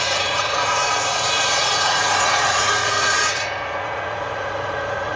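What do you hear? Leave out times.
Circular saw bench cutting a length of wood fed by hand against its large blade, a steady hissing cut over the motor's low hum.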